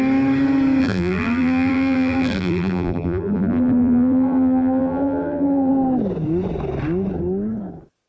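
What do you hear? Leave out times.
Snowmobile engine revving up and down again and again as the sled plows through deep powder, with several long high-rev pulls.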